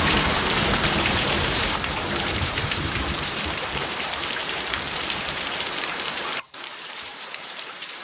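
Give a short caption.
Heavy, steady rainfall.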